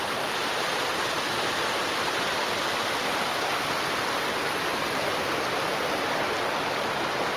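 Steady rushing of a small waterfall pouring over rocks into a pool.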